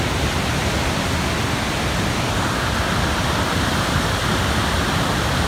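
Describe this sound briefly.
Waterfall in heavy flood, a torrent of white water pouring over a dam and churning below it, making a steady rushing noise.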